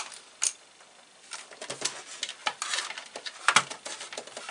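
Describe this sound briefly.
Scattered light clicks and knocks with rustling as a flat-screen monitor and its plastic stand are shifted about on a desk and its cables are handled.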